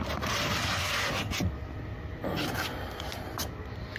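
A boxed radio transmitter being pulled out of its foam packing cutout, the box rubbing and scraping against the foam. There is a rubbing rush for about a second, starting about half a second in, then a shorter rub and a few light knocks.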